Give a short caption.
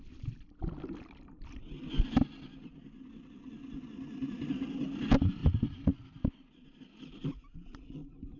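Water splashing and gurgling close to the microphone, in irregular surges, with sharp knocks and rubbing from the camera being thrashed about.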